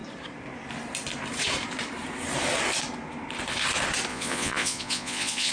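Paper being handled: irregular crackling and rustling as a painted sheet is moved and lifted off a cutting mat, starting about half a second in.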